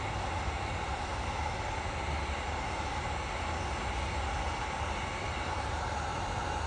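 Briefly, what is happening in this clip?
Electric heat gun running steadily, its fan blowing hot air with a constant whir and a faint steady hum, used to force-dry a coil of clay that is too wet.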